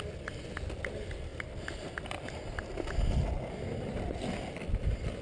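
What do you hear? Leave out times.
Longboard wheels rolling on a concrete path as skaters push past, a steady rolling noise with a few low thumps.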